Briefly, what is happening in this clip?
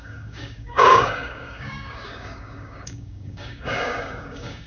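A man breathing hard from exertion during floor ab exercises: several forceful exhales and gasps.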